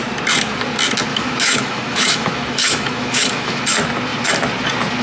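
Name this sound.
ratchet wrench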